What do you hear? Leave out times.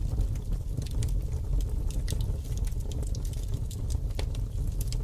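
A bus in motion: a steady low engine and road rumble with scattered clicking rattles.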